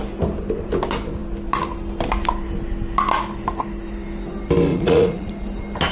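A metal spoon clinking and scraping against a bowl and a glass blender jar as pieces of cut mango are spooned into the jar, giving irregular clinks and taps, with a louder cluster about four and a half seconds in.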